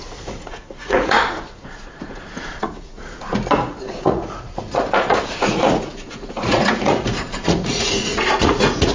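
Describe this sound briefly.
Irregular clinks, knocks and scraping of car air-conditioning pressure pipes and their fittings being worked loose and pulled out of an engine bay by hand.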